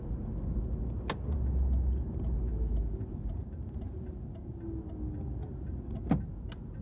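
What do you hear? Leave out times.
Car driving at low speed, heard from inside the cabin: a steady low engine and tyre rumble.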